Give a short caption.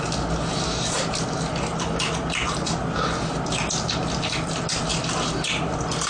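A person eating crispy fried chicken by hand, biting and chewing. The chewing gives irregular small crunches and clicks over a faint low hum.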